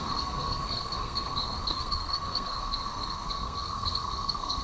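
Nature ambience of chirping creatures: short high chirps repeating unevenly about four times a second, over a steady mid-pitched hum and a low rumble.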